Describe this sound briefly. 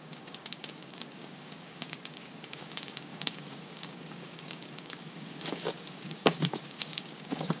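Small wood campfire crackling, with many scattered sharp pops.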